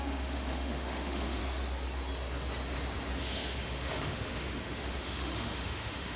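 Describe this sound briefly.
Union Pacific GE AC45CCTE (GEVO) locomotive's K5HL five-chime air horn blowing a crossing signal.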